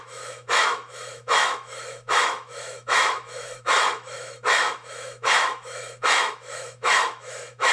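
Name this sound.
breathing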